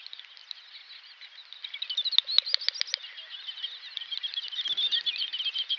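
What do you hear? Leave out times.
Chorus of small songbirds singing and chirping.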